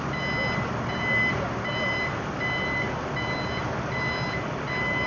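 Heavy-haulage lorry's warning beeper sounding a steady series of high beeps, about three every two seconds, over the low rumble of its diesel engine as it slowly moves the load.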